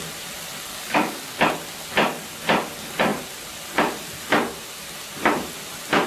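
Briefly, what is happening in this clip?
Red onion and tomato sofrito with rounds of corn on the cob sizzling in a frying pan: a steady frying hiss broken by more than a dozen short, sharp pops at irregular intervals.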